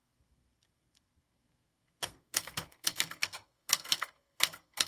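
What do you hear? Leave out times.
1969 Remington 333 portable manual typewriter being typed on: rapid key and typebar strikes in bursts, with short pauses between runs.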